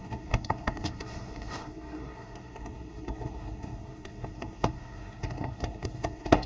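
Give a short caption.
A small pointed tool scratching the coating off both ends of a burned copper trace on a monitor's power-supply circuit board, heard as a run of irregular small scratches and ticks. The scraping exposes bare copper so the broken trace can be bridged with solder.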